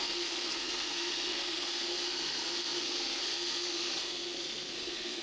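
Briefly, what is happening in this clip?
Small electric gear motors whirring steadily with a constant hum.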